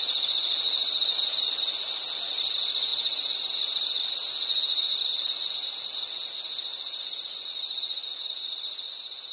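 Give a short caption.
A chorus of autumn insects, crickets among them, trilling on without a break at several high pitches layered together.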